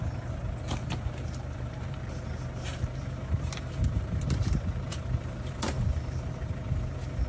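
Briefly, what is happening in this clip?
A vehicle engine idling steadily, a low hum that runs throughout, with scattered small clicks over it.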